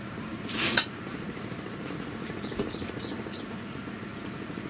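A bird chirping: a quick run of short, high chirps around the middle, over a low steady outdoor background. About a second in there is a brief hiss that ends in a click.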